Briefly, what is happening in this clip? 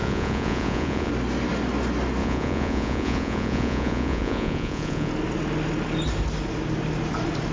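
Farm tractor engine running close by.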